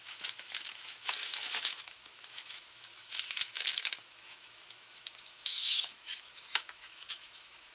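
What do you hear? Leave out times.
Paper and card rustling and sliding in short, irregular bursts as a handmade paper scrapbook folio is unfolded and its panels and tucked-in cards are handled, with light taps and clicks between.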